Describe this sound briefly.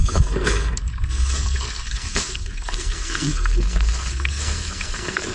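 Water trickling steadily, with a few light knocks.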